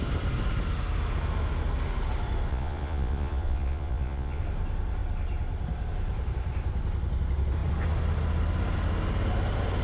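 Steady road and engine noise of a car driving, heard from inside the cabin, dominated by a deep continuous rumble.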